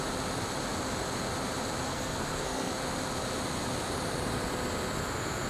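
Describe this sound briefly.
Steady rush of wind over the onboard camera of a Bixler 2 RC plane in flight, with the faint hum of its NTM 1400kv brushless motor driving a 9x6 pusher propeller.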